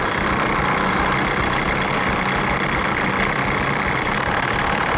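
DeWalt DCF961 cordless half-inch high-torque impact wrench hammering continuously on a bolt torqued to 1750 ft-lb, trying to break it loose. It starts abruptly and runs at an even level, a dense rattle over a steady high whine.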